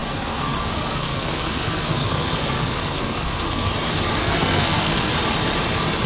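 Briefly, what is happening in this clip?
2003 Hummer H2's 6.0-litre V8 idling steadily, heard from over the open engine bay.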